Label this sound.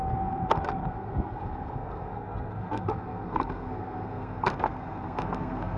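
electric motor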